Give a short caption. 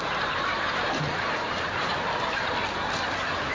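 Chickens clucking and calling.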